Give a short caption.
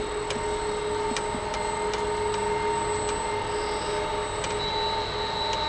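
Electric drive motors of a Lely Vector overhead feed grabber whining and humming as its toothed jaws close on a pile of feed and lift the bite.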